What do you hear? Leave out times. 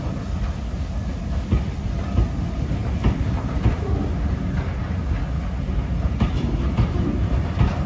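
Rake of LNER teak coaches rolling past close by, a steady low rumble with the clickety-clack of the wheels over rail joints.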